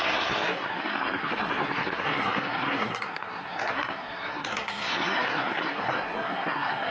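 Stadium crowd noise with many sharp cracks scattered through it, which the report supposes were gunshots fired outside the stadium.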